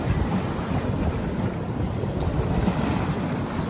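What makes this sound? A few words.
waves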